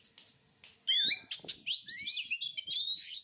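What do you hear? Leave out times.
Oriental magpie-robin (kacer) singing in breeding condition: phrase after phrase of quick rising whistles mixed with harsher chattering notes, with short pauses between phrases.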